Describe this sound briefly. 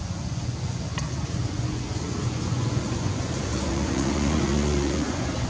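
Steady outdoor rumble and hiss.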